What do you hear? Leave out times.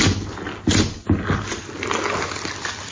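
Glossy slime being stretched, folded and pressed by hand: sticky, wet squelching and crackling with several sharp pops as it pulls apart and is pushed down.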